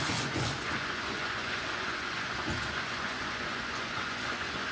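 Steady sizzling hiss of chicken thighs cooking in a large skillet, with a few light knocks in the first second as a baking sheet is handled.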